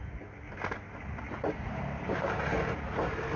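Cardboard toy box being handled as its inner tray is slid out of the outer sleeve: rustling and sliding, with a few short knocks.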